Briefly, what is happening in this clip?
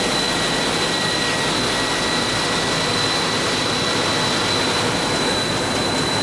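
Steady running noise of a coil car mat production line's motors and machinery, with a constant high-pitched whine over it.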